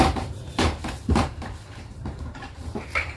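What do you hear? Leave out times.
Hard plastic parts of a kids' table knocking and clicking as its plastic legs are twisted into the tabletop and the table is handled.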